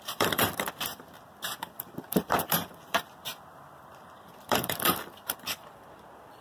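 Vinyl fence gate's cable-release latch clicking and clacking as the gate is worked, in three clusters of sharp clicks with the loudest about two and a half seconds in.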